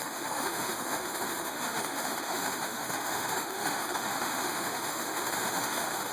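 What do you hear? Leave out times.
"Perfect Silence" consumer firework fountain, a type sold as a quiet fountain, burning with a steady hiss as it sprays sparks.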